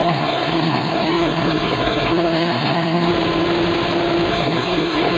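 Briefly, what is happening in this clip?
Corrugated board production line (corrugator) running.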